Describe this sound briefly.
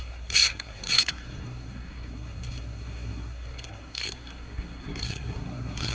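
Large conventional tuna reel being cranked under heavy load, its gears grinding and clicking in short repeated bursts as line is wound in against a hard-bent rod on a hooked tuna.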